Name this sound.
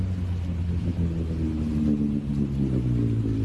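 SUV engine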